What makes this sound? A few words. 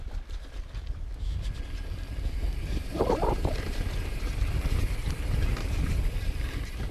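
mountain bike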